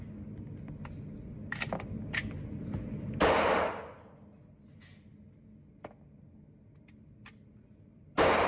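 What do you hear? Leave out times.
FMK 9C1 Gen 2 9mm pistol firing.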